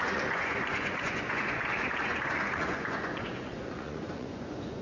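Spectators applauding, the clapping dying away about three seconds in to a lower background murmur.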